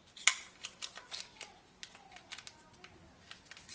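Light plastic clicks and taps as a printer's printhead and its orange plastic protective holder are handled, with the sharpest click about half a second in and smaller ones scattered after it.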